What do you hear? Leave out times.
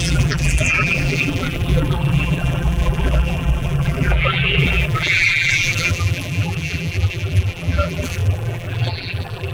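Car engine running steadily, heard from inside the cabin while driving.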